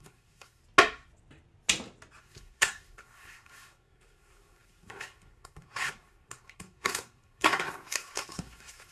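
Plastic shrink wrap on a hockey card hobby box being slit with a blade and torn off, crinkling, densest near the end. Before that, a few sharp taps a second apart as cards and the box are set down on a wooden table.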